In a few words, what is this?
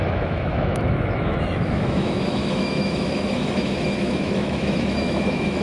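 jet engine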